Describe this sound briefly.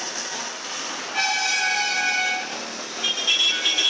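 Vehicle horns in street traffic.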